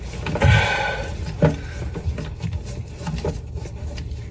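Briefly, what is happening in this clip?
Scattered small clicks, knocks and rubbing of hands and tools working on hardware under a kitchen sink.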